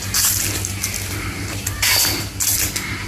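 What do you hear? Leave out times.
Irregular light scuffs and clicks from someone walking along a paved path while carrying a phone camera, over a steady low hum.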